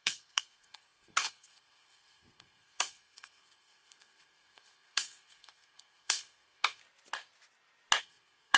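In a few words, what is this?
tomahawk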